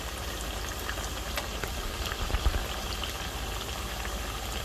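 Hot oil sizzling and crackling steadily around batter-coated sweet potato slices as they deep-fry, with a low hum underneath.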